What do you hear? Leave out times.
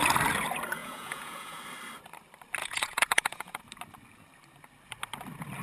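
Scuba diver breathing through a regulator underwater.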